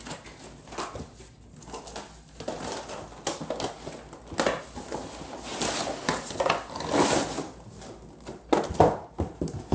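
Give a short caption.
Cardboard box being opened by hand.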